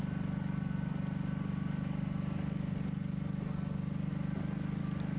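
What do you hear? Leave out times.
Kawasaki Brute Force 750 ATV's V-twin engine running at a steady, unchanging pitch while towing a boat through shallow water, its rear tyre churning and splashing the water.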